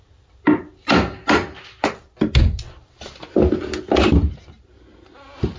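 A string of about eight irregular wooden knocks and thuds as a lumber block is knocked and fitted into place against the floor joists, followed by softer handling noise near the end.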